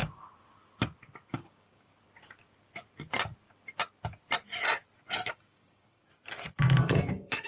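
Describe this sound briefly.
Handling noise from hand-soldering a small circuit board: irregular taps, clicks and short scrapes of the soldering iron, solder wire and board on the work mat.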